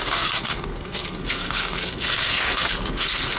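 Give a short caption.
Clear plastic wrapping crinkling and crackling as a small planter is unwrapped by hand. The crinkling comes in irregular spells.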